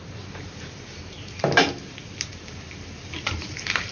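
Thin coconut pieces tipped into hot ghee in a small non-stick frying pan, with one loud clatter against the pan about two seconds in. Near the end the ghee starts to sizzle and crackle around them.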